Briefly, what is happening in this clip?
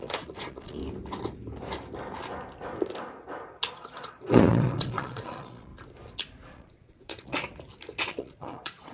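Close-miked eating sounds of chicken and rice eaten by hand: wet chewing and lip smacks as a run of sharp clicks.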